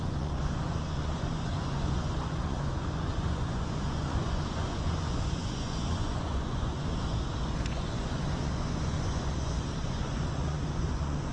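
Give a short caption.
Steady rush of flowing river water with a constant low machine hum beneath it.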